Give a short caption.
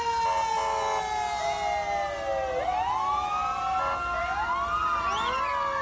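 Several fire-truck sirens wailing at once as the trucks pass, overlapping at different pitches.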